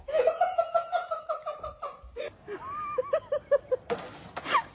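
A person laughing in quick, rhythmic bursts, then a second run of laughter after a short pause, with a couple of knocks near the end.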